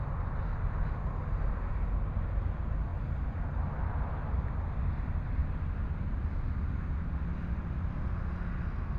Taitung Forest Park, Taiwan - Environmental sounds
Traffic Sound, Environmental sounds, Binaural recordings, Zoom H4n+ Soundman OKM II ( SoundMap20140117- 9)